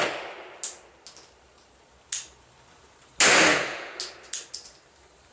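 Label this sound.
pistol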